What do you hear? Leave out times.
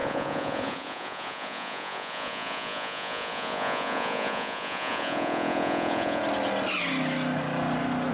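Drag-race cars at full throttle: engines revving hard, their pitch rising and stepping up again and again as the cars burn out and launch, with tyre squeal.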